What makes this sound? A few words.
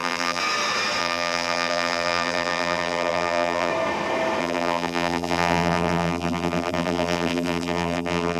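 train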